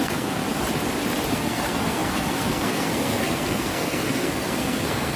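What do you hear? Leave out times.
Steady rushing outdoor noise that grows slowly louder.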